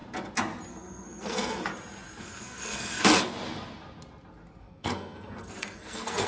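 Ryobi cordless drill-driver running in short bursts as it drives fasteners into the grill's cart, with clicks and knocks of metal parts in between and one sharp knock about halfway through.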